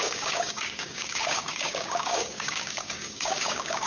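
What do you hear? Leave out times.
Cement-and-sand chunks crunching and crumbling in the hands, the crumbs dropping and splashing into water in a basin, in a dense, irregular run of crackles.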